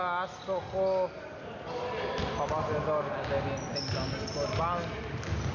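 Game sounds on an indoor hardwood basketball court: a ball bouncing in short knocks, with brief sneaker squeaks about three and a half seconds in. Voices call out over it.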